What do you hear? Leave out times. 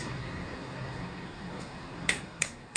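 Finger tapping on a glass vase of water: one tap.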